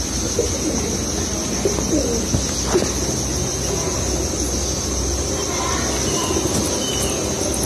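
Crickets trilling steadily at one high pitch, with a single faint click about three seconds in.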